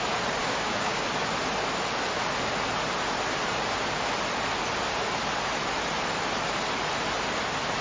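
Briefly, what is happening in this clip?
Steady rain falling, an even hiss that doesn't change in strength.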